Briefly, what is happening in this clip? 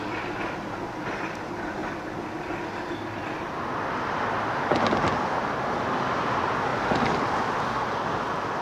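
Antique Brill single-truck electric trolley running on street track.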